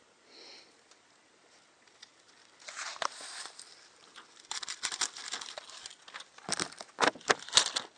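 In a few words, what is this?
paper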